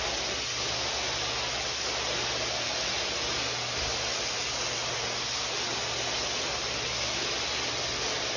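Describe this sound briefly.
Water spraying hard from a hose wand onto an area rug, flooding it.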